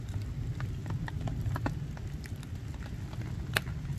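Wood campfire crackling and popping over a steady low rush, with one louder pop near the end.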